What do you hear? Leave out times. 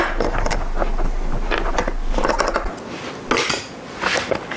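Hand assembly of a skateboard: irregular sharp clicks and metallic clinks as wheels with bearings and washers go onto the truck axles and the axle nuts are turned with a skate tool's socket.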